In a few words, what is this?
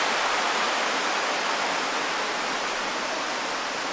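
waterfall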